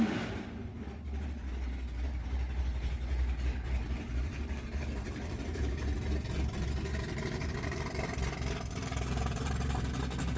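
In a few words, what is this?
car engine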